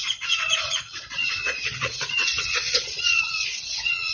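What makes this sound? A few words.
bird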